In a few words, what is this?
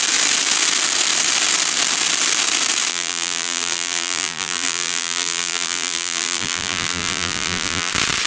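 firework fountain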